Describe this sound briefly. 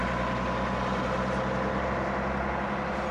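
Heavy diesel bus engines running as buses move off, the engine note rising and falling as they accelerate.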